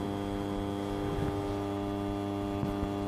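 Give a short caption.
Steady electrical mains hum, a low buzz with a stack of evenly spaced overtones, and a few faint clicks along the way.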